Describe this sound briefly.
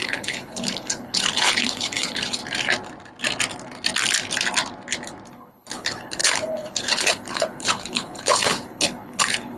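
Plastic candy-bar wrapper crinkling and tearing as hands peel it open, a fast stream of sharp crackles.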